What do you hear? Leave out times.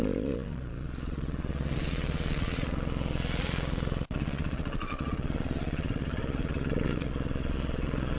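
Enduro dirt bike engine running under load off-road, its revs rising and falling quickly as the throttle is worked, with scraping and clattering from the bike.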